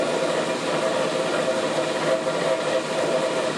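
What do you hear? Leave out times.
Litton Autolathe glass lathe running, its gas burner flame hissing steadily on the spinning glass tube, with a steady whine running through the hiss.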